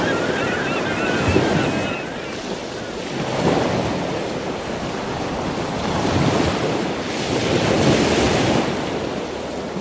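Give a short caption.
Atlantic Ocean surf breaking on the beach, mixed with wind buffeting the phone's microphone.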